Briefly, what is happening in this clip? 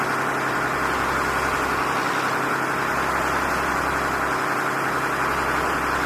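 A boat's engine running steadily with a low hum, under a constant hiss of wind and water.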